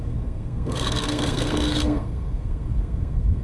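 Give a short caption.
Wire-feed welder laying short welds on a broken mower handle: three crackling, sizzling arc bursts.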